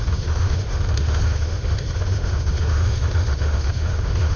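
Wind buffeting the microphone of a moving bicycle, a steady low fluttering rumble, with a faint hiss above it from riding on the wet road.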